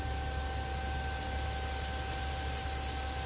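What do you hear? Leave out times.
Soybeans pouring out of a hopper trailer's gate into a grated grain pit: a steady hiss of falling grain over a low machinery hum.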